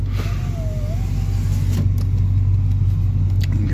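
The 2001 GMC Yukon's engine idles with a steady low hum heard inside the cabin. A power window motor whines briefly from about half a second in, falling slightly in pitch and then holding, and there are a couple of switch clicks.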